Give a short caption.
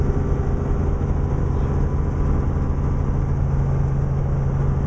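Helicopter engine and rotor running steadily, heard from inside the cockpit.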